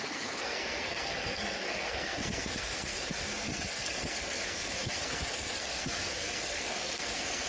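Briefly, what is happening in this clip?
Shallow river rushing over rocks in a steady wash, with short low smacks of chewing close to the microphone now and then.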